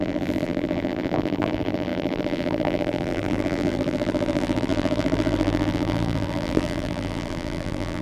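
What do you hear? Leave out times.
An engine running steadily at a constant pitch.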